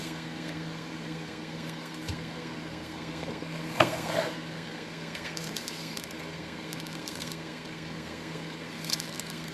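Packaging being handled: a black non-woven fabric pouch rustling and crinkling in the hand, with scattered light clicks and one louder crinkle about three and a half seconds in, over a steady low hum.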